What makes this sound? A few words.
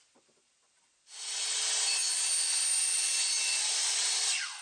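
circular saw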